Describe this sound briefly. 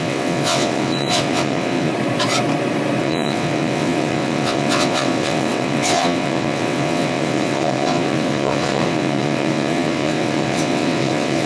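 A spatula knocking and scraping against a frying pan while vegetables and noodles are stir-fried.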